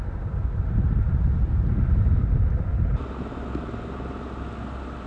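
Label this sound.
engine rumble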